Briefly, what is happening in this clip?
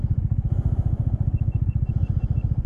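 Royal Enfield Himalayan's 411 cc single-cylinder engine idling with a steady, quick, even thump.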